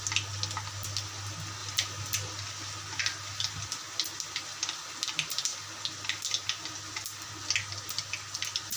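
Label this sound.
frying oil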